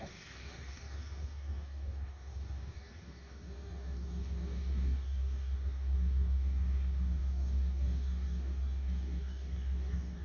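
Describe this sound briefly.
DA-class diesel-electric locomotive and its carriages passing close, engine rumbling and wheels clattering on the rails.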